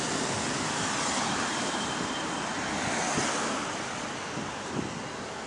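Cooling fan of a hybrid double-decker bus running with a loud, steady rush of air, easing off slightly near the end.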